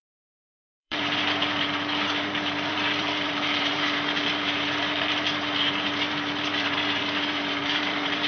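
Silence for about the first second, then cashews rattling steadily as they tumble in a rotating stainless steel coating pan during chilli coating, over a steady motor hum from the machine.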